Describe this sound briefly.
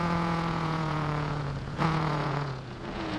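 Kawasaki Versys 1000 SE's inline-four engine on the move, its pitch rising and falling several times as the throttle is opened and closed.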